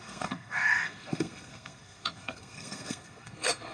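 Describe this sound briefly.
A hand file rasps across the teeth of a hand saw clamped in a wooden saw vise, sharpening the teeth. Light handling knocks and clicks come first.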